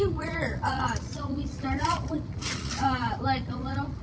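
Only speech: people talking in conversation.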